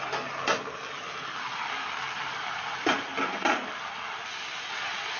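Aluminium lid clanking against an aluminium kadai three times over the steady sizzle of taro stolons and potatoes frying. A higher steamy hiss comes up about two-thirds of the way in.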